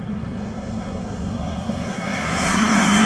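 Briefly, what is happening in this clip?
Kolb ultralight aircraft's engine and propeller at power, growing louder as the plane approaches and passes overhead.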